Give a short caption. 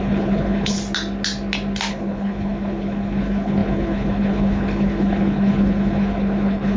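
Steady low hum of a city bus.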